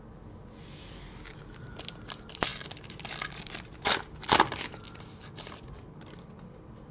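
Foil wrapper of a Panini Prestige football card pack torn open by hand, crinkling and crackling in a run of sharp bursts, the loudest about four and a half seconds in.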